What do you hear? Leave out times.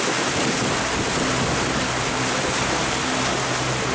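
Boat engine running steadily at low speed, a low even hum under the rush of water along the hull, with wind buffeting the microphone.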